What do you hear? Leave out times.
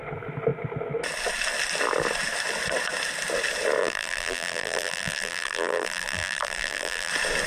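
Underwater sound picked up by a diver's camera: a steady hum with frequent clicks and knocks.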